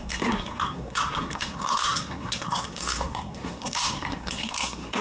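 Two people eating snow crab leg meat with smacking mouth sounds: irregular short clicks, bites and chewing, a few per second.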